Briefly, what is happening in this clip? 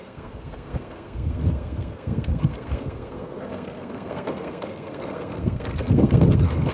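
Hard plastic wheels of a child's ride-on toy car rumbling over asphalt, coming and going in several loud stretches.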